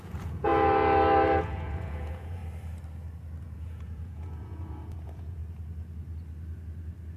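Distant diesel freight locomotive air horn: one loud blast of about a second, then a shorter, fainter blast a few seconds later, over a steady low rumble.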